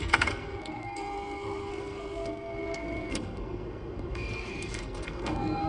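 Automatic ticket machine handling an inserted 500-yen coin: a brief clatter of the coin going in about half a second in, then the machine's internal mechanism whirring with scattered clicks while it processes the IC card top-up. The mechanism gets busier again near the end.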